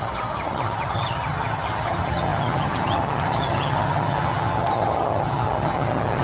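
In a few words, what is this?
bees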